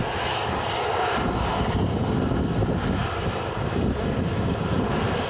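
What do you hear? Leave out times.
Jet roar from the four turbofan engines of a C-17 Globemaster III on the runway.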